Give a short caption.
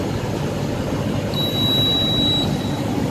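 Steady low mechanical hum of running room machinery.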